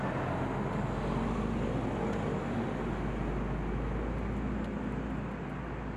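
A bus engine running amid road noise, its pitch shifting a little and easing off slightly near the end.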